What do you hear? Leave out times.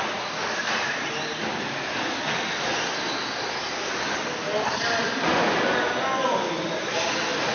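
Radio-controlled short-course trucks racing on a dirt track: a steady din of motor whine and tyre noise, with brief high whines that rise and fall as trucks accelerate and brake.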